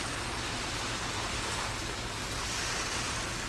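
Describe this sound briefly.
Sea waves washing steadily, swelling louder a few times.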